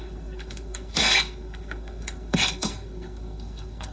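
A few light clicks and knocks of kitchenware: one about a second in, then two close together near the end, over a low steady background.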